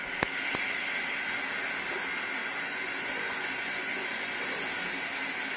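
Shower spray running, a steady even hiss of falling water, with a single sharp click about half a second in.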